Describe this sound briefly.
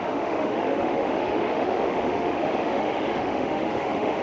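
Steady rushing of road traffic on the expressway below.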